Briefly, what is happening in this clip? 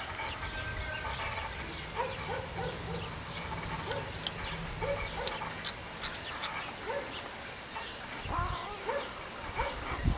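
Outdoor ambience with scattered short bird calls and sharp faint clicks throughout.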